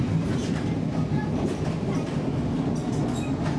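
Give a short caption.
A moving train heard from the carriage coupled right behind a diesel locomotive: a steady rumble of the locomotive and the wheels on the rails, with scattered light clicks and rattles.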